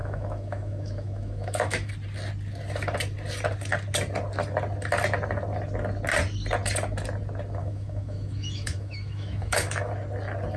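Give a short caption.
Plastic balls rolling and clattering around the tracks of a three-tier plastic cat ball tower as a kitten bats at them: irregular clicks and knocks with a rolling rumble in between, over a steady low hum.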